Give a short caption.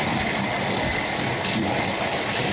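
Battery-powered toy trains running on plastic track: a steady small-motor whir.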